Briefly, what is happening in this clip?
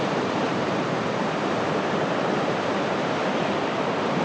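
Ocean surf washing onto a beach at low tide: a steady rush of breaking waves that swells and eases gently, with no single crash standing out.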